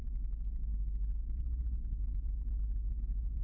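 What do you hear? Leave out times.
Steady low rumble of a car driving slowly, heard from the vehicle carrying the camera.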